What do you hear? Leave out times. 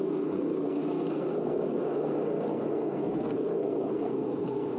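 Motorcycle engine running while being ridden, its pitch rising and falling gently with throttle and speed.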